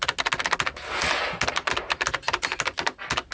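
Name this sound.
clicking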